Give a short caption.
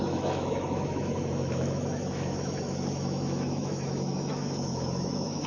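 Diesel tractor engine idling steadily.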